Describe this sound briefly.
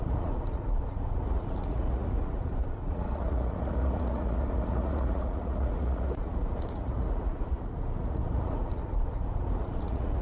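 A vehicle travelling along a road: a steady, loud, low rumbling noise with no clear engine pitch.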